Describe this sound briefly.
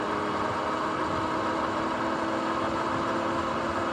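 Sur-Ron X electric dirt bike under way: its motor and drivetrain whine in several steady tones that slowly rise and fall with speed, over tyre and wind noise.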